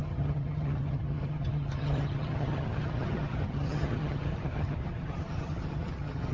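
Road vehicle driving, heard from inside the cabin: a steady low engine hum and road rumble.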